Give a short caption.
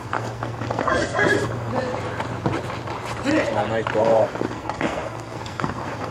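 Soccer players calling and shouting to each other during play, mixed with sharp knocks of the ball being kicked and striking the court, and running footsteps.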